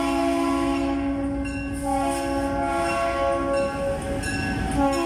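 EMD GP38-2 diesel locomotive sounding its multi-note air horn in long blasts, the chord breaking briefly about one and a half seconds in and again near the end, as the lead unit passes close by. The rumble of the locomotive and its wheels swells as it comes alongside.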